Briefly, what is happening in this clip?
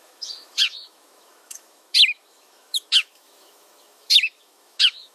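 House sparrow chirping.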